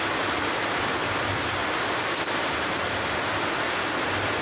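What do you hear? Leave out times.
A few sharp metallic clinks of a hand tool and small parts against the wheel hub.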